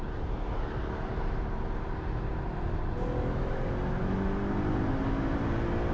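Acura TL V6 with an RV6 J-pipe and high-flow cats pulling under acceleration, its engine tone climbing steadily in pitch through the second half, over a loud steady rush of road and wind noise.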